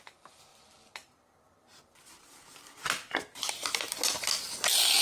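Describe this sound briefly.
Hot-air gun blowing steadily, heating an acrylic strip for bending.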